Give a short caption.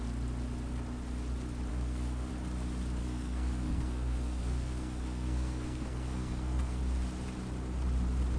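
Jon boat's outboard motor running at a steady speed under way, over a low rumble of wind and water.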